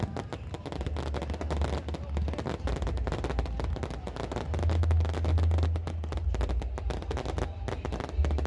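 Fireworks barrage: a dense, unbroken stream of overlapping bangs and crackling from many shells going off at once, over a deep rumble.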